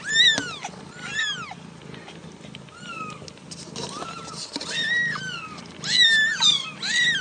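Very young Ragdoll kittens mewing, about ten short, high, arching cries, over a steady low purr.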